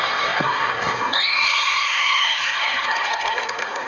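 A group of girls shrieking and cheering in celebration of a goal, with long high-pitched screams breaking out about one and a half seconds in.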